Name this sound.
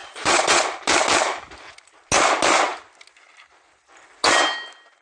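pistol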